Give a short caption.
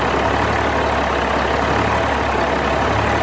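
Caterpillar 3406B inline-six diesel truck engine idling steadily.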